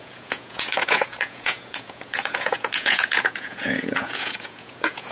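Small plastic pieces or packaging handled close to the microphone: a run of irregular sharp clicks and crinkles, busiest through the middle.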